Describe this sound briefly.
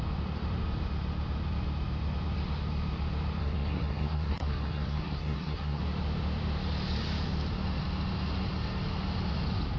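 Motorbike engine running steadily while riding, with a low, even hum, plus road and wind noise on the mic.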